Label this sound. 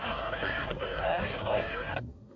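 two-way radio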